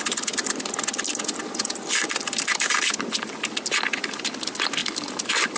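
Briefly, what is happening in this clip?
Close-miked eating sounds: jjajangmyeon (black-bean noodles) picked up with wooden chopsticks and chewed.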